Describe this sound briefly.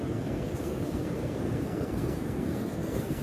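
Ocean surf breaking on a beach, a steady low rumble with a fainter hiss above it, mixed with wind buffeting the microphone.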